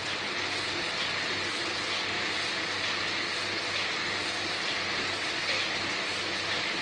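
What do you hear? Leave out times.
Large-format banner printer running as it prints: a steady mechanical whir as the print-head carriage shuttles back and forth across the banner.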